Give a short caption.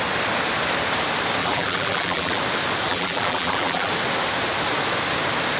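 Stream water cascading down rock chutes and a small waterfall: a steady, unbroken rush of falling water.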